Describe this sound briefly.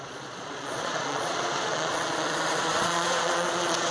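Hexacopter drone with six U7 brushless motors and 18-inch propellers, humming with several steady tones.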